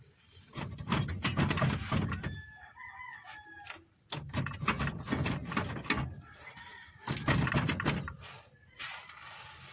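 A rooster crows once, a call of about a second and a half starting some two seconds in, over repeated knocks and clatter of work on the vehicle's underside.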